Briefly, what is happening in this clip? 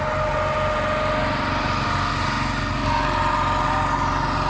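Small outboard motor on a narrow wooden country boat running steadily at a constant speed as the boat moves through the water.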